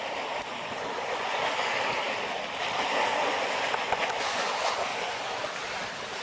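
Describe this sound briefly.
Sea surf washing against jetty rocks.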